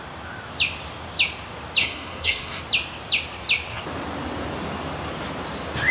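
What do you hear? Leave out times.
A bird singing.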